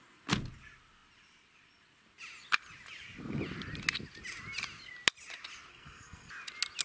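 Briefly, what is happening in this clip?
Birds calling outdoors, with crows cawing among them.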